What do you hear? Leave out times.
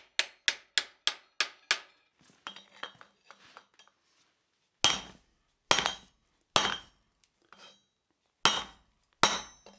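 Hand hammer striking the edge of a red-hot steel disc held against a swage in a vise, rounding the edge over.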